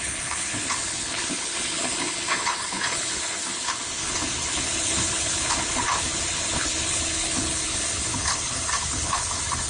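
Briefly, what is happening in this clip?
Wilesco D20 model steam engine hissing steam, with irregular crackling pops and spits.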